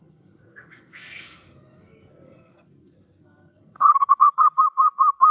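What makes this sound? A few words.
zebra dove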